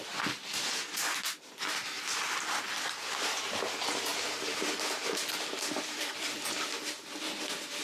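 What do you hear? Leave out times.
Crinkling and rustling of a diamond painting canvas and its thick plastic cover film as it is handled and rolled back the other way, a steady crackle full of small sharp clicks.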